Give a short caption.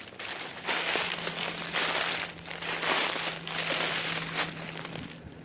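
Footsteps crunching through dry fallen leaves at a walking pace.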